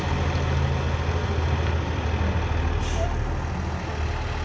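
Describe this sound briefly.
Heavy engine of a bale-loading machine running and working.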